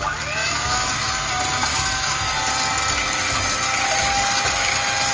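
Electric hand mixer running at speed, its twin beaters whipping coffee, sugar and water in a stainless steel bowl. It makes a steady motor whine that rises briefly in pitch just after the start.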